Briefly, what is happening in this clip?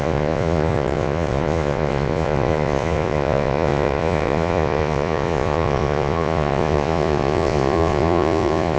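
Alstom C751A electric multiple unit running through an underground tunnel at speed, heard from inside the car: a steady rumble with a whine that slowly falls in pitch.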